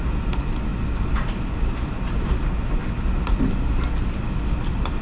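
Computer keyboard typing: scattered, irregular key taps, with a couple of sharper clicks in the second half.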